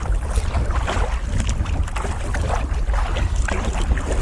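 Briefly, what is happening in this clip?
Kayak paddle strokes splashing and dripping in choppy lake water, with a steady wind rumble on the microphone.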